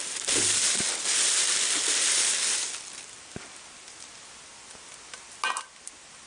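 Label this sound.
plastic bag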